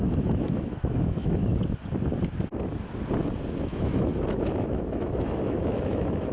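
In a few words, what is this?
wind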